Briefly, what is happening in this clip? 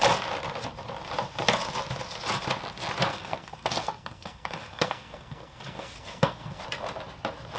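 Thin clear plastic blister packaging being handled and turned over in the hands, crackling and clicking irregularly.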